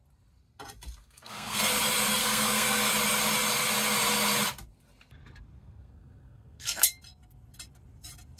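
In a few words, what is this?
drill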